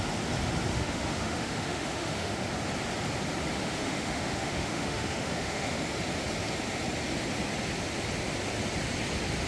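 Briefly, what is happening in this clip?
Wind buffeting the microphone in uneven low gusts over a steady rushing hiss.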